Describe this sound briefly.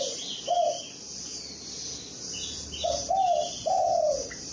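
Orange-headed thrush singing: bursts of quick, sliding whistles and chirps.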